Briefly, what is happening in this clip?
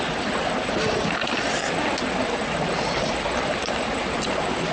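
Hands picking through food in a bowl: a few light clicks and faint rustling over a quiet, steady background.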